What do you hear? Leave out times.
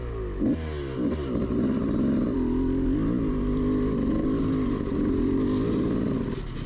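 Dirt bike engine being ridden hard, the revs rising and falling over and over as the throttle is worked.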